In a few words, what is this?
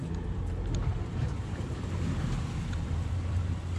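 boat engine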